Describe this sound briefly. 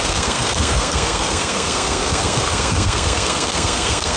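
Steady rain falling, an even hiss with scattered faint drop ticks.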